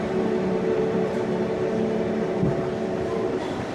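Choir with chamber orchestra and organ holding the final chord of a sacred anthem, a steady sustained chord that stops near the end.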